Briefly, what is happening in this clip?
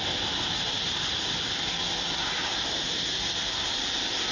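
Gulfstream V business jet's Rolls-Royce BR710 turbofan engines running with a steady, high-pitched whine over a rushing noise as the jet rolls out along the runway after touchdown.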